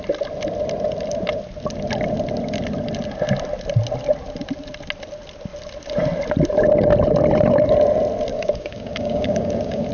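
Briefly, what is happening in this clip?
Muffled underwater sound picked up by a camera moving through shallow reef water.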